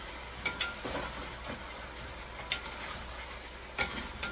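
Wooden spatula knocking and scraping against a metal wok while food is stir-fried, giving a few light, irregular clicks, some with a brief ring from the pan.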